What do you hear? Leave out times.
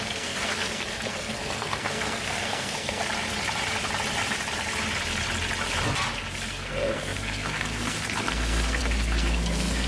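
Meat frying in hot oil, a steady sizzling hiss.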